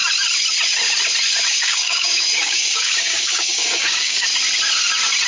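Small metal lathe running while its cutting tool turns down the end of a metal tube: a steady high hiss and thin whine, with many short squeaks from the cut.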